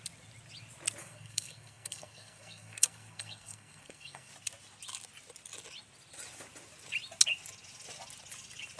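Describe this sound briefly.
A person eating spicy pork intestine and raw vegetables, with scattered sharp chewing and lip-smacking clicks over a low background hum.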